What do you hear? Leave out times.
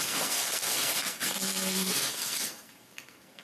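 Plastic shopping bag rustling and crinkling as hands rummage through it.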